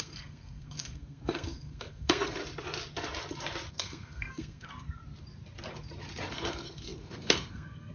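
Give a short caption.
Upturned wicker basket shuffling and knocking on a wooden floor, with the toy balls inside it rattling and jingling.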